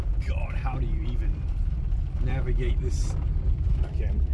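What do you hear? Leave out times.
Lada Samara 1500's four-cylinder petrol engine pulling steadily at low speed over a rough dirt track, heard from inside the cabin as a constant low rumble. Scattered knocks and rattles come from the car jolting over the broken surface.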